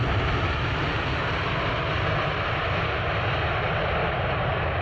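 Jet airliner's engines, a loud steady noise that holds level, without rising or falling.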